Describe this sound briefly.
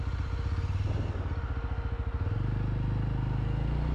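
Motorcycle engine idling with a steady, rapid firing beat.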